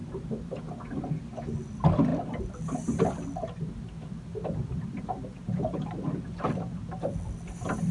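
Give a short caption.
Water slapping and knocking irregularly against a small boat's hull over a low steady hum.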